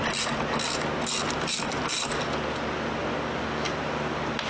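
Hand ratchet wrench clicking in repeated strokes, about two a second, as it backs off a strut top-mount nut. The clicking stops a little over two seconds in, and a single sharp click comes near the end.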